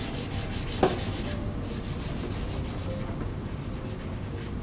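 Charcoal scratching across toned drawing paper in quick back-and-forth strokes, about five or six a second for the first second and a half, then softer and more spaced out, with a light tap about a second in.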